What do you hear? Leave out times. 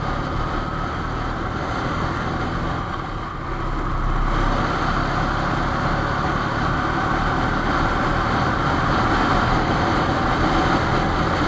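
Motorcycle being ridden along a road, its engine running steadily under wind and road noise that grow louder as it picks up speed.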